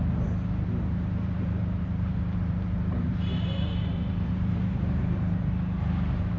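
An engine running steadily with a low, even hum. A brief high chirp sounds about three and a half seconds in.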